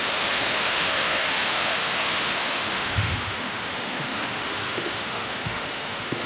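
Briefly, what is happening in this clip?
Steady rushing hiss of air moving through a railway tunnel station.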